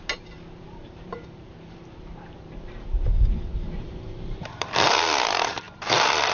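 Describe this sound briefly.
Electric drill driving a screw into a wooden knife-handle scale in a run of about seven short bursts, the motor speeding up and stopping each time. A few light clicks and knocks come before the drilling.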